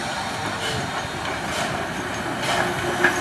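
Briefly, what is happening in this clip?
Steam tank locomotive 131 060 and its coaches rolling past at close range.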